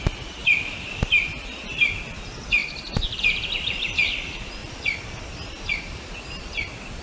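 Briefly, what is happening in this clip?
Lesser spotted eagle calling.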